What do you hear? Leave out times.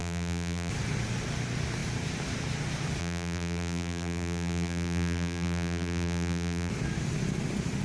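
Steady traffic and rain noise on a flooded street: car and motorcycle engines running through standing water under a hiss of heavy rain.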